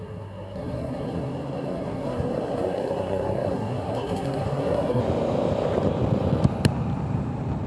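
Honda Africa Twin motorcycle under way: engine and wind rush, growing steadily louder after a quieter first second, with a single sharp click near the end.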